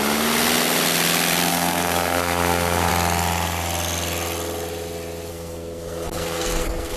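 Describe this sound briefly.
A Super Cub light plane's piston engine and propeller idle.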